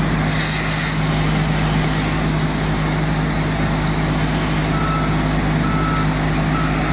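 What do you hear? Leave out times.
Hitachi ZW310 wheel loader's diesel engine running steadily.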